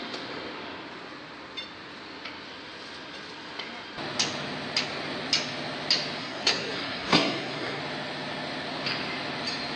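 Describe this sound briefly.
Hydraulic deep-drawing press working on a stainless steel bowl.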